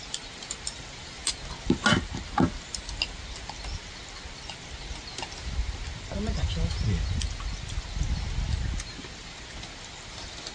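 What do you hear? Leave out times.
Chopsticks tapping and clinking against glass and stainless-steel food containers while eating, faint ticks scattered throughout.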